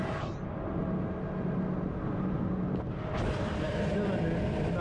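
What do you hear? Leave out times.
Ford V8 engine idling steadily, with a constant low hum and a steady mid-pitched whine. The engine is running on a cylinder whose blown-out spark-plug hole has been sealed with JB Weld.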